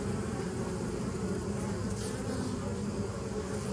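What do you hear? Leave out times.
Honeybees buzzing at a hive entrance as they fly in and out: a steady, continuous hum of many bees.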